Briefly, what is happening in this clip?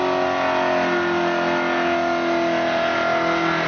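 Holden ute's engine held at high revs through a burnout, the revs sagging and climbing back several times.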